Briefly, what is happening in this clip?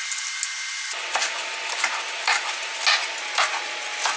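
Chef's knife chopping a bell pepper and a green chili pepper on a plastic cutting board.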